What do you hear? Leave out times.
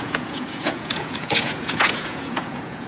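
Plastic wiring connector being handled and pushed onto a car's cooling fan control unit, making scattered sharp clicks and taps, about six of them.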